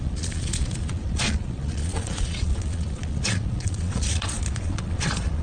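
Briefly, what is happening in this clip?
Blue glitter slime being pressed and squished by fingers in a plastic tub: irregular sharp crackles and pops, a couple of dozen in all, over a steady low hum.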